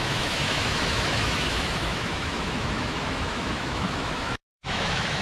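Small creek waterfall rushing steadily, a constant even hiss of falling water. The sound drops out completely for a split second near the end.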